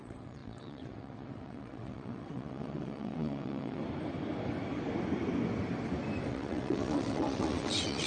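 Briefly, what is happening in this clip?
Electric TER regional train running in along the platform: a rumble of wheels on rail that builds up, sharp clicks of wheels over rail joints, and high-pitched wheel squeal.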